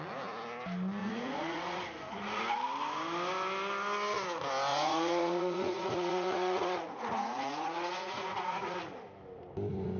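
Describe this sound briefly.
Supercharged BMW E46 M3 drift car's engine revving hard, its pitch rising and falling again and again, with tyres squealing and skidding.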